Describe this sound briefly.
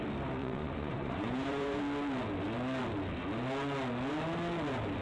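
The motor and propeller of a radio-controlled Ben Buckle Great News model aeroplane, heard close up from a wing-mounted camera.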